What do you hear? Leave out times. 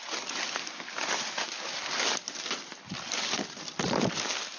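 Footsteps crunching and rustling through dry leaf litter and undergrowth, in uneven bursts.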